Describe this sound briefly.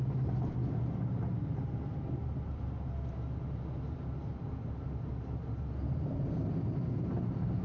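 Caterpillar C13 inline-six diesel of a 2009 NABI 40-SFW transit bus, heard from inside the bus as it drives. The engine note swells and eases off several times.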